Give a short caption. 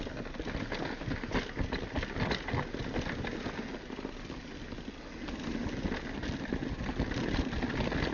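Mountain bike rolling fast down a dirt singletrack: a continuous rumble of knobby tyres on dirt and rock.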